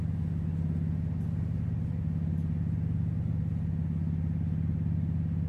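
A steady low engine hum that holds the same pitch and level throughout.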